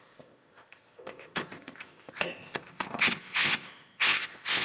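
Cordless power tool driving a socket on the bolts of a new front wheel hub assembly, run in about five short rattling bursts in the second half, after a few light clicks of the socket and bolt being set.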